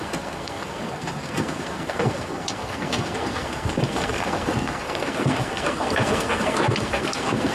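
Slow footsteps and a wheeled suitcase knocking over wooden dock planks, a short knock every second or less, over a steady outdoor hiss.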